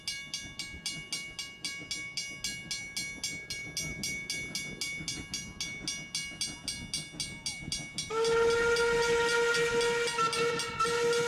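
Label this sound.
steam locomotive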